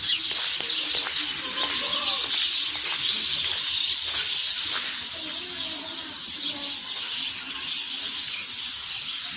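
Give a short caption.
Many small birds chirping continuously, a dense high-pitched chatter.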